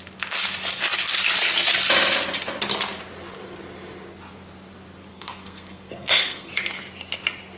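Foil wrapper of a Kinder Surprise chocolate egg crinkling as it is peeled off, then the chocolate shell cracking open with a sharp snap about five and a half seconds in, followed by a few light clicks as the plastic toy capsule is handled.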